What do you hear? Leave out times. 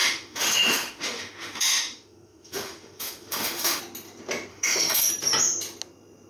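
Kitchenware being handled: an irregular run of clinks and knocks of dishes and utensils, some sharp and ringing, over a low steady hum.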